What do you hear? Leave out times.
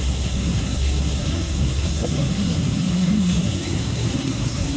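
A motor engine droning steadily in the background.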